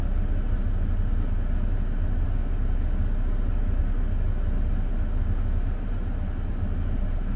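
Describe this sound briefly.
Steady rumble of road traffic, strongest at the low end.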